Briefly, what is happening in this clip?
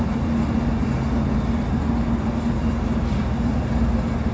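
A machine running steadily in the shop: a constant low hum over an even rushing noise.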